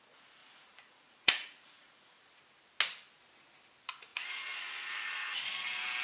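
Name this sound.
toy motor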